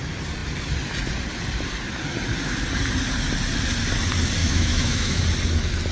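A car passing on a wet street: tyre hiss and engine hum swell over several seconds, then fade near the end.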